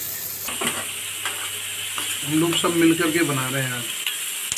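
Sliced onions and masala sizzling in hot oil in an aluminium kadhai, stirred with a perforated metal spatula that scrapes and clicks against the pan.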